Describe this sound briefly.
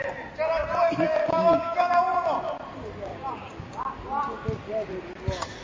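Footballers' shouts carrying across the pitch during play.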